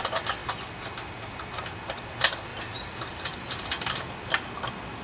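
Scattered light clicks and taps of metal parts and tools being handled at a lawnmower carburetor, the sharpest about two and a half seconds in, over a low steady background hum. A faint thin high tone comes in briefly a little after three seconds.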